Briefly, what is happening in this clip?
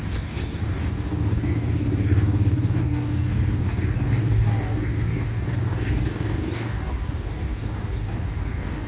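A car driving past on a wet street.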